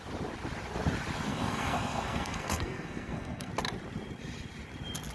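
Wind buffeting a handheld phone's microphone while riding a bicycle, a steady rumbling rush with a few sharp clicks in the second half.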